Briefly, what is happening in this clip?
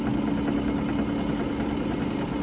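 Benchtop drill press running steadily as its 7/16-inch bit cuts through an aluminium compressor manifold block.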